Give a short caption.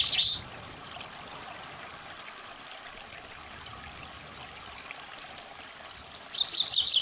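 Eurasian hobby calling.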